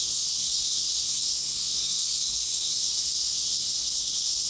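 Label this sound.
insects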